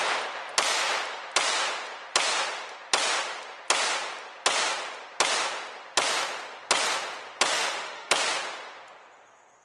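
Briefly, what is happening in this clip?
Beretta 80X Cheetah .380 ACP pistol firing Norma NXD 58-grain rounds.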